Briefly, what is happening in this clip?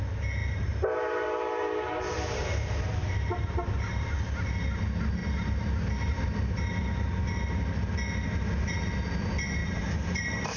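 Amtrak Genesis diesel locomotive approaching with its passenger train, its low rumble building steadily as it nears.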